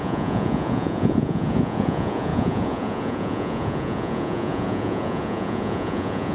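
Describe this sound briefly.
Wind buffeting the microphone: a steady low noise that swells slightly now and then.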